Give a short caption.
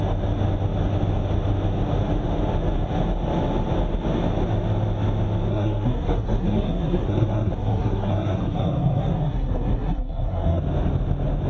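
A road vehicle's engine running steadily on the move, its pitch stepping up and down as the gears change.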